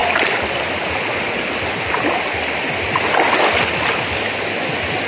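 A shallow stream running, with a few splashes from bare feet wading through the water, the loudest about three and a half seconds in.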